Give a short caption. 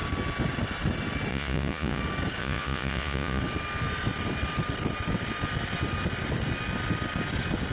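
Mercedes W124 300TD's turbo-diesel straight-six pulling under full load on a chassis dynamometer, with its rollers turning.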